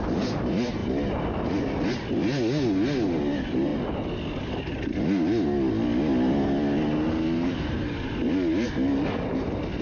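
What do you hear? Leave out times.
Motorcycle engine running under riding load, its pitch rising and falling again and again as the throttle is opened and closed.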